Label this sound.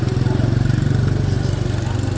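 vehicle engine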